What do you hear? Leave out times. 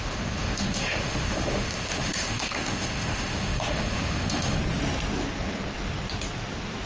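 Laptop keyboard typed on by latex-gloved fingers: faint, irregular key clicks, coming in small clusters, over a low steady room rumble.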